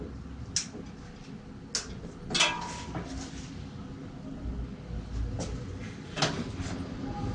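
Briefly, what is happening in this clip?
Scattered clicks and knocks from a bicycle wheel and parts being handled at a workshop bike.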